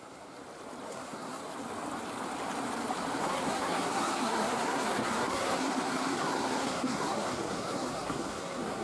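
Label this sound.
stream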